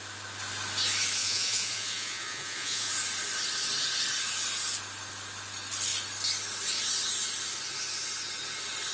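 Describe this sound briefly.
Electric belt grinder running with a steady motor hum while a forged steel spearhead is ground against its abrasive belt.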